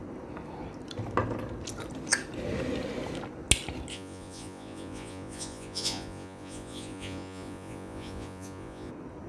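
A person chewing saluyot (jute leaf) soup with chicken close to the microphone, with a few sharp clicks scattered through.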